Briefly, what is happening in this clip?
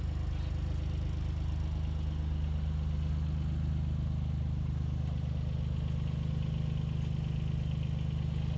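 Takeuchi TB016 mini excavator's diesel engine idling steadily.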